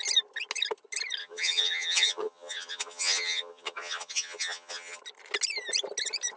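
A girl's speech sped up into a fast, high-pitched chatter, her talking fast-forwarded.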